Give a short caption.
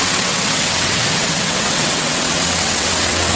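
Steady hiss of rain and car tyres on a wet street, with a low traffic rumble underneath.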